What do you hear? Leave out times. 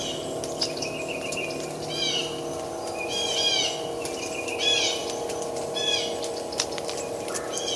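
Small songbirds chirping over and over, short quick calls, above a steady low hum.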